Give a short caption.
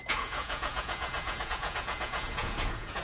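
Honda CR-V four-cylinder engine being cranked by the starter on its first start after a head gasket replacement, not yet running.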